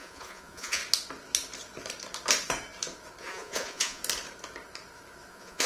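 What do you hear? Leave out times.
A thin plastic food packet crinkling and crackling as it is handled, opened and emptied, in short irregular rustles with brief pauses between.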